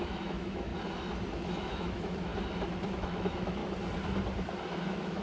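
Quadcopter drone's rotors running in a steady, even hum at one constant pitch, over a low rumbling rush of noise.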